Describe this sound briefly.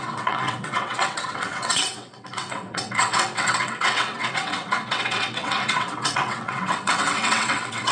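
Metal clinking and rattling as tap fittings and a flexible supply hose are handled and worked under a washbasin.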